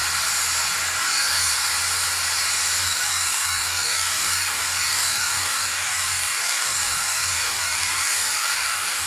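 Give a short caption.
Standing narrow-gauge steam locomotive hissing steadily as it vents steam, with a steady low hum underneath.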